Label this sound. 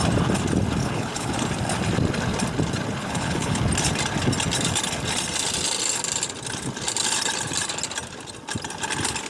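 go-kart wheels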